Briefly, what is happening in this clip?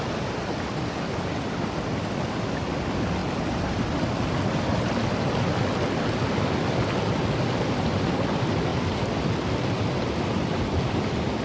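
Steady rush of fast-flowing creek water, with no other sound standing out.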